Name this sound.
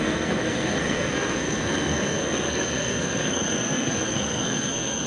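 train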